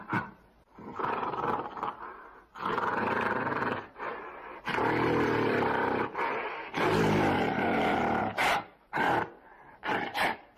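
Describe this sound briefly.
Gorilla roaring and growling in a run of loud, rough calls.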